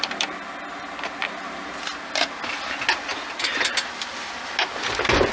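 Scattered light clicks and taps from dashboard buttons and the camera being handled, with one louder knock near the end.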